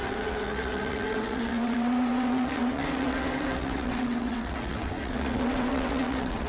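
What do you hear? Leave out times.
Peugeot 306 rear-wheel-drive rally car's engine, heard from inside the cabin, revving hard as it drives a gravel stage. The pitch climbs and falls again and again, dropping sharply at several gear changes, while gravel rattles under the car.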